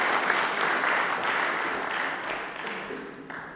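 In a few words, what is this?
audience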